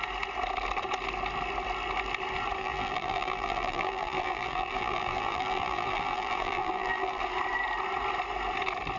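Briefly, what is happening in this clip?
Mountain bike descending a dirt singletrack, recorded by a camera riding on the bike or helmet. A steady, loud rush of wind on the microphone and rolling noise continues throughout, with frequent small knocks and rattles from bumps in the trail.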